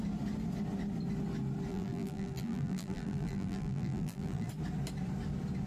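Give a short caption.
Electric forge blower running with a steady low hum.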